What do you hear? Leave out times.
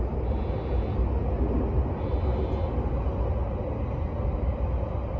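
Odakyu 60000-series MSE Romancecar running through a subway tunnel, heard inside the passenger cabin: a steady low rumble of wheels and running gear.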